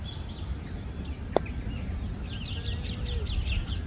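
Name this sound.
bird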